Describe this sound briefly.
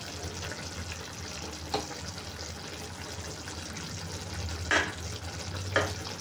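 A metal utensil clicking against a steel kadai a few times.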